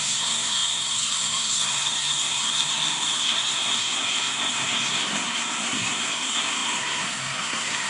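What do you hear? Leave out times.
Wood lathe spinning a wooden bracelet blank while its inside is scraped and sanded: a steady hissing rasp over the lathe's low hum.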